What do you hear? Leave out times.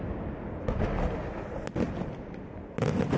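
Daytime fireworks display.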